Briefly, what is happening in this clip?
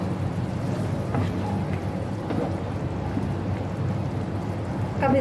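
Rajma (kidney-bean curry) simmering and bubbling in a pan while a spoon stirs it, a steady wet bubbling with a few soft ticks.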